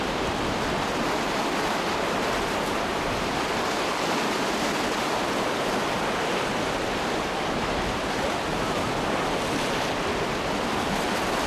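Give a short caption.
Steady rush of choppy surf and breaking waves, with wind gusting on the microphone.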